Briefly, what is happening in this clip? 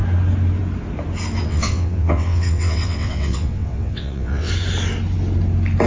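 Metal spoon scraping and clicking against a small stainless-steel bowl, a few separate clinks over a steady low hum.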